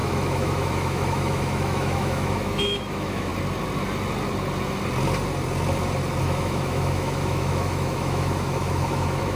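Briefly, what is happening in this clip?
Heavy diesel engine running steadily at low, near-idle speed.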